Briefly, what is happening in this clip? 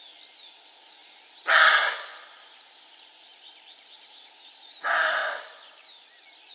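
Male roe deer barking.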